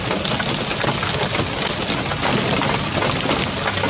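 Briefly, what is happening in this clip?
Light rain falling on pine woods: a steady soft hiss of drizzle with countless small drop ticks, and now and then a louder single drip.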